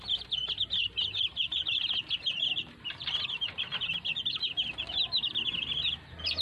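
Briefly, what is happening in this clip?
A flock of three-week-old gamefowl chicks peeping nonstop, many short high chirps overlapping into a constant chatter.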